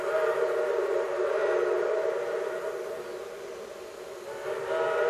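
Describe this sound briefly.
Steam whistle of Shay No. 5, a 1905 geared steam locomotive, sounding several notes at once as a chord.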